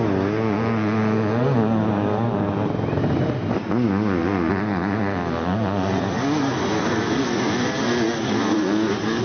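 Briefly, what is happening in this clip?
Motocross sidecar outfits' engines revving hard, pitch rising and falling as the throttles open and close, with more than one engine overlapping.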